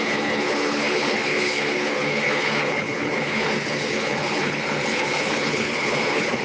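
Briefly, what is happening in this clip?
Lockheed CC-130J Hercules taxiing past on its four Rolls-Royce AE 2100D3 turboprops with six-bladed propellers: a loud, steady propeller drone over a high turbine whine.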